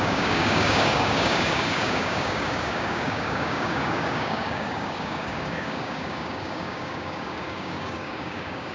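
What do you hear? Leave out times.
Motor traffic passing on a city road.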